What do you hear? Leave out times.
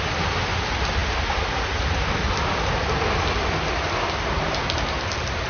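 A sudden downpour of rain falling steadily, a constant wash of noise with scattered sharp ticks of individual drops.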